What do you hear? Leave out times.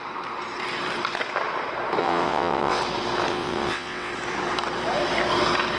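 Hockey skates carving and scraping on rink ice in repeated rushes, each swell of scraping stopping suddenly, with sharp clicks and cracks of sticks and pucks, over a steady hum.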